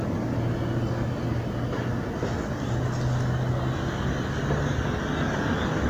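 Steady low motor hum and rumble, its pitch shifting slightly a few times.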